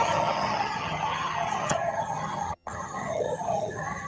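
Taro pieces and spice paste frying faintly in mustard oil in an open pressure cooker, with a metal spatula stirring and scraping through them. The sizzle cuts out for a moment near three seconds in.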